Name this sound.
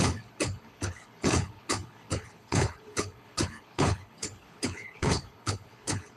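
knocking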